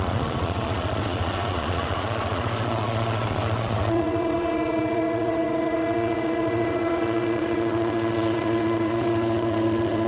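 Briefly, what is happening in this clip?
EMD G26CW-2 diesel locomotive climbing a grade under power, its 16-cylinder EMD 645 two-stroke diesel running with wheel and flange noise and growing steadily louder as it approaches.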